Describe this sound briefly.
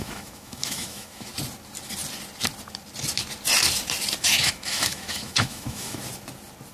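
Pages of a small paper booklet being turned by hand: sharp paper flicks and rustling.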